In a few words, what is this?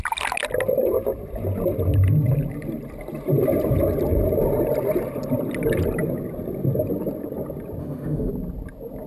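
underwater water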